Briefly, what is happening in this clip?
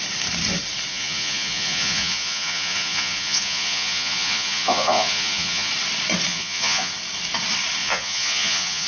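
Paneer cubes frying in butter in a kadai, with a steady sizzle and scattered clicks and scrapes of a spatula stirring them.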